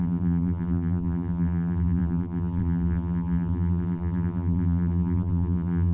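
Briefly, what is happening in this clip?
Boeing 737-800's CFM56 jet engines heard from inside the cabin: a steady low hum and rumble.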